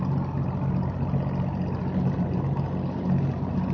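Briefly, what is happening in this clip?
Light single-engine plane's piston engine and propeller running while the plane rolls on the runway, heard from a wing-mounted camera.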